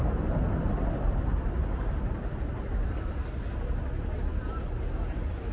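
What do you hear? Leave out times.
City street traffic: a steady low rumble of passing cars and trucks.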